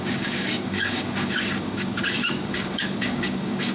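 Marker squeaking on a whiteboard as words are written, in faint, short, irregular squeaks a few times a second.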